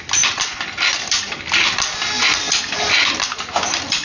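Wooden and bamboo treadle handloom being worked by hand and foot: a steady, uneven run of wooden clacks and knocks, two or three a second, from the shuttle being thrown, the beater and the treadles.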